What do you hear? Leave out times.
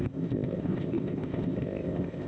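Scuba diver breathing through a regulator underwater.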